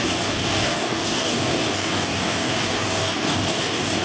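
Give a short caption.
Packing-line machinery of a green pepper sorter running: belt and roller conveyors carrying cardboard boxes, a loud, steady mechanical noise with a low hum underneath.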